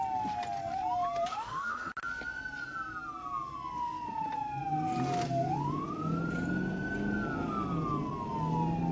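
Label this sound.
police siren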